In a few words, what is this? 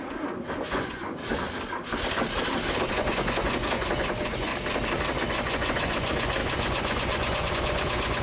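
car engine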